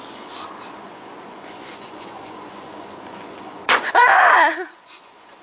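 A knife cuts into a watermelon on a wooden bench, with a few faint soft knocks over low background noise. About three and a half seconds in, a person lets out a short, loud, high-pitched squeal.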